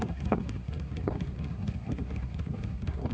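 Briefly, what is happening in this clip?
1998 Harley-Davidson Softail Fat Boy's Evolution V-twin running steadily at idle.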